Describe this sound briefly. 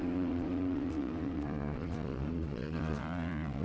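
Yamaha motocross bike's engine, heard from the bike's onboard camera.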